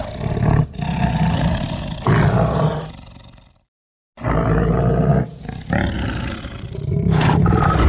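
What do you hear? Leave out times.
Black bear growling and roaring.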